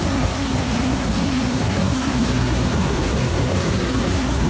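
Towboat's engine running at a steady drone under a continuous rush of churning wake water and wind.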